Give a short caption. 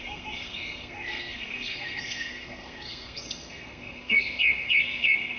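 Birds calling and chirping.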